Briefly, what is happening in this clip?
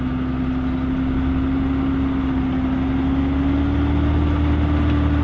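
John Deere 6190R tractor's six-cylinder diesel engine running while ploughing.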